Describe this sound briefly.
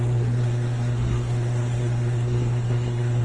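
Mr. Heater Big Maxx MHU50 gas unit heater running, its combustion air blower humming steadily.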